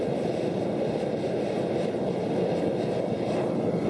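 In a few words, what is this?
furnace burner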